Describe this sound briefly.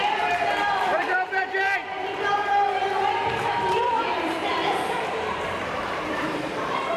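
Voices and chatter echoing in a large hall during a roller derby jam, with short high referee whistle blasts.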